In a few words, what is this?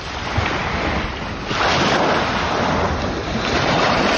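sea waves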